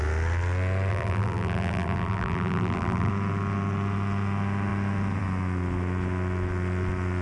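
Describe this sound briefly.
Paramotor engine and propeller running steadily at high throttle.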